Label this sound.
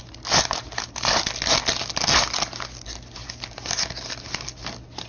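card pack wrapper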